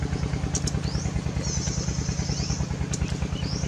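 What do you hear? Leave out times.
A small engine running steadily with a fast, even pulse, while birds give short rising chirps over it again and again.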